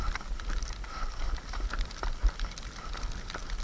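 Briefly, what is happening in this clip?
Cross-country skis and poles working on a snowy classic track: a quick, uneven run of clicks and scrapes from pole plants and ski strides, over a constant deep rumble of wind on the microphone.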